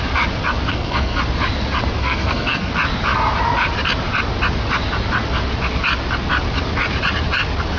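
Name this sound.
canid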